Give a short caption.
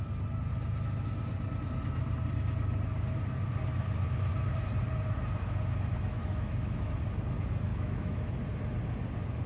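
Freight train passing close by: a loud, steady low rumble of diesel locomotives and rolling cars.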